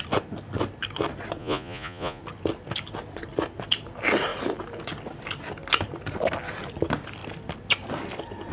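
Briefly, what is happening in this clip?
A person chewing and crunching close to the microphone, eating rice with dal and fish curry by hand and biting into raw cucumber: a dense run of small wet clicks.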